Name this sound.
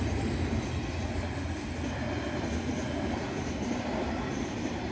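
freight train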